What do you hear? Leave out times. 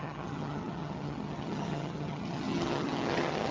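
Monster truck engine revving hard again and again, its pitch climbing and falling with each burst of throttle.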